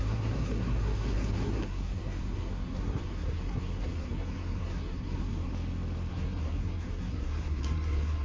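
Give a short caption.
Honda CBR600RR's inline-four engine running at low revs while the motorcycle rolls over a gravel track, with stones crackling under the tyres.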